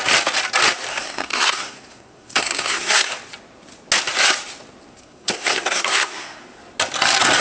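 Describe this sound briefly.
Snow shovel digging and scraping into packed snow: a series of about five harsh crunching scoops with short pauses between them.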